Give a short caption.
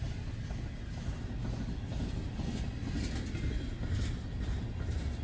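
Freight train cars rolling past, a steady low rumble of steel wheels on rail with repeated clicks as the wheels cross rail joints.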